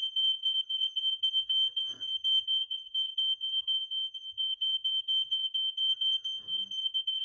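A 17-year-old expired ionization smoke detector sounding its alarm: a loud, high-pitched tone pulsing rapidly and without a break. The alarm is set off by smoke from burning paper, which shows that the old detector still works.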